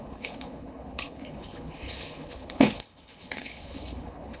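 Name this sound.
drill pen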